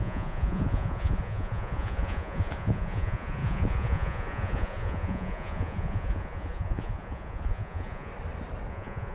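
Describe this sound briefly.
Wind buffeting the GoPro Hero 10's built-in microphone, a steady low rumble, with faint voices of passersby coming through now and then.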